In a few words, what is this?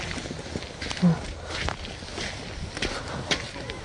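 footsteps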